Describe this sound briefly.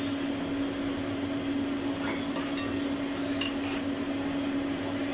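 Steady low hum of a kitchen motor or fan, with a few light clicks and taps as chopsticks set chicken wings down on a ceramic plate.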